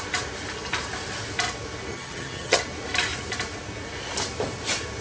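Stainless-steel stockpot of chicken and vegetable soup simmering on the hob: faint, irregular soft ticks and pops over a low steady hum.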